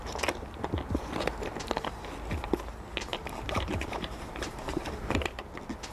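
Irregular plastic clicks and crinkles from hands working the cap on top of a Quechua 8-litre solar pressure shower bag.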